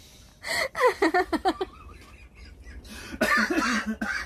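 A man coughing in two fits, one about half a second in and another past the middle, muffled by his hand.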